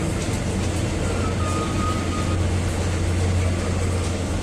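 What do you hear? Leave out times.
PNR passenger train of INKA coaches, hauled by diesel-hydraulic locomotive INKA DHL 9002, rolling along the track with a steady low hum and rail noise.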